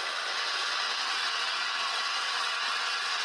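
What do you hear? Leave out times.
LNER Class A3 Pacific steam locomotive 60103 Flying Scotsman hissing steam, a loud, steady hiss.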